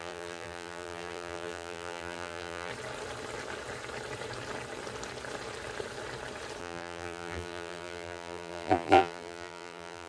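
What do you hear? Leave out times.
Sardines in tomato and pepper sauce simmering in a nonstick frying pan: a steady bubbling sizzle.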